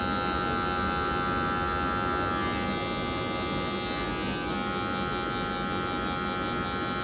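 Electric hair clippers buzzing steadily as they are worked over the side of the head, blending a low fade with the half guard. Their tone shifts slightly about three and again four and a half seconds in.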